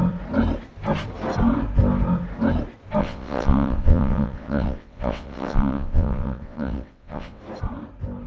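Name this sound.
grunting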